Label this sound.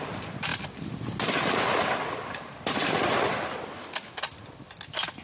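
footsteps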